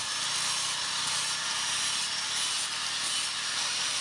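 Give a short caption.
Handheld angle grinder with an abrasive disc grinding the steel head of a ball peen hammer, a steady hiss with a faint high motor whine.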